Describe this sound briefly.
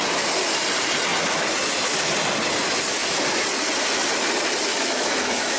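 Freight cars of a Norfolk Southern train rolling past close by: a steady, loud rolling rattle of steel wheels on rail, with repeated clacks.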